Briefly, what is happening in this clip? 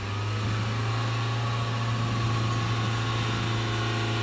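Vehicle engine running under load in mud.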